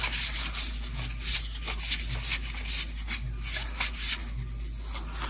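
Magic: The Gathering cards sliding against each other as a pack is flipped through one card at a time: faint soft rubs and flicks about every half second.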